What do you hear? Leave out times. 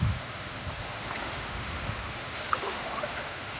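A steady low motor hum under an even hiss of river water.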